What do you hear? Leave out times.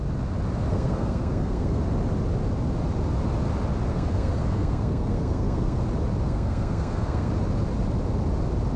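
Steady, loud rush of airflow over a camera microphone mounted on a Piper Cherokee's stabilator, mixed with the plane's engine and propeller noise.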